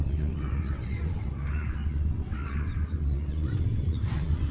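Steady low outdoor rumble, like wind on the microphone, with a bird calling twice about one and a half and two and a half seconds in.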